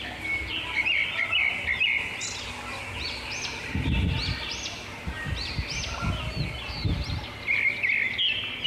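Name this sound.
bird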